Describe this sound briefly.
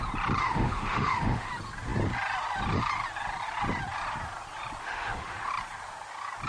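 A large flock of sandhill cranes calling continuously, many rolling, bugling calls overlapping into a dense chorus.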